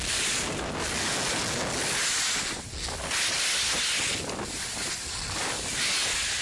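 Wind noise on the microphone of a camera carried by a moving skier, loud and steady, with the hiss of skis on packed snow swelling and fading about once a second as they turn.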